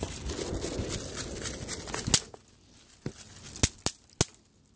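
Crinkling rustle of paper-wrapped bang snaps being handled, then one loud sharp snap a little over two seconds in and three smaller sharp clicks near the end, as the novelty snaps pop on the wooden deck.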